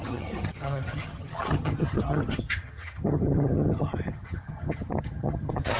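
People talking, mixed with gusty low rumbling of wind buffeting the microphone, heaviest around the middle.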